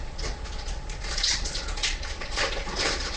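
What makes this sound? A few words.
trading cards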